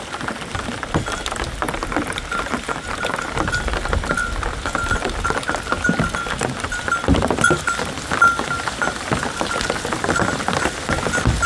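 Light rain pattering, with scattered sharp clicks and taps from a sheep flock's hooves on loose stones, growing busier in the second half as the flock comes closer. A faint steady high-pitched tone sits underneath.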